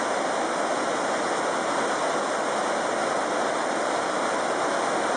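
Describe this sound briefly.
Chenuis Falls, a whitewater cascade over rocks into a pool: a steady, even rush of falling water.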